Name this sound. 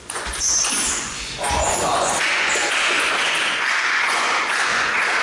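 table tennis ball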